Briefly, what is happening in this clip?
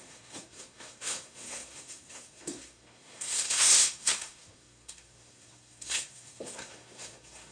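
Backboard immobilization straps being pulled and fastened over a patient's body: scattered rustling and clicks.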